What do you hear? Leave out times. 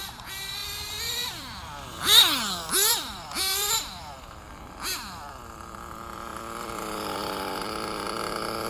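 Nitro engine of a Kyosho GT2 RC car revving hard as the car drives around, its high whine rising and falling in pitch over several passes.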